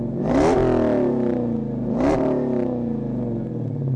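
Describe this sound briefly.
Dodge Challenger R/T's 5.7-litre Hemi V8 breathing through a Flowmaster Super 44 Series exhaust.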